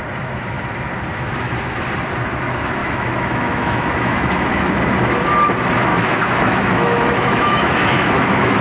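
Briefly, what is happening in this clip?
CC206 (GE CM20EMP) diesel-electric locomotive hauling a passenger train as it approaches and passes close, its engine running and the rolling noise growing steadily louder.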